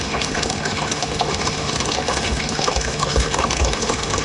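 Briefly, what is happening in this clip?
Water pouring steadily from a bamboo spout into a small pond: a faint, constant trickle.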